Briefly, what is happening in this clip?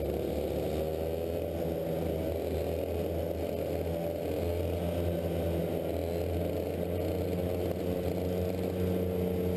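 Racing kart engine heard onboard at race pace.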